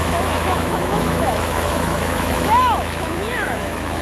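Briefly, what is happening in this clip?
Helicopter running on the ground with its main rotor turning, a steady, loud drone with a deep, even low pulse, before lift-off.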